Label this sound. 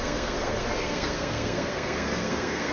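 storm wind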